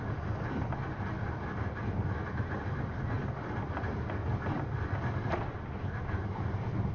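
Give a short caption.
Kintetsu Nishi-Shigi Cable funicular car (Ko 7 type, no. 8) running down the line: a steady rumble of the wheels on the rails with a few sharp clicks.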